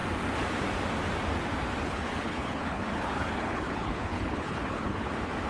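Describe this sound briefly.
Storm-driven sea, heavy surf breaking and washing over rocks in a steady, unbroken wash, with strong wind rumbling on the microphone.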